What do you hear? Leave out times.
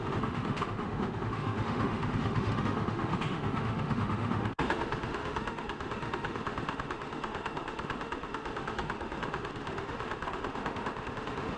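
Small diesel engine running steadily with a rapid, even knocking beat. It is driving a tuber-washing machine's rotating brush drum through a gearbox and chain.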